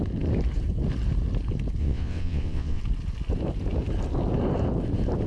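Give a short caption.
Wind buffeting the microphone of a helmet-mounted action camera during a fast mountain-bike descent, with the UMF Freddy One's tyres rolling over dirt and loose gravel and frequent clicks and rattles from the bike.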